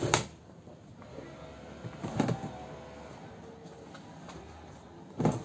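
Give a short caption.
A few scattered knocks and taps, four in all.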